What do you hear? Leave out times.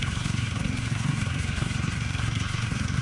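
Engine of the irrigation water pump feeding a rain gun sprinkler, running steadily at constant speed as a low drone with a fast even beat.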